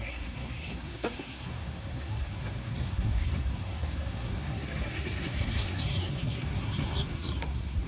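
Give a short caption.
Outdoor ambience of birds chirping in quick, short calls over a low, uneven rumble.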